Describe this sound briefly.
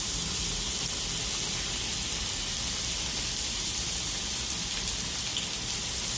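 Potato-filled pastry pockets deep-frying in hot oil.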